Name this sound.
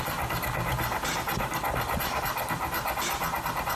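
scratch card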